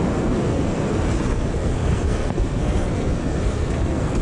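Surf rushing over rocks, with wind buffeting the microphone: a steady, loud wash of noise.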